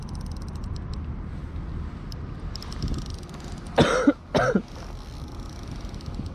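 A man coughs twice, about three and a half seconds in and again half a second later, over a steady low rumble of wind on the microphone. Shortly before, there is a brief run of fast fine ticking.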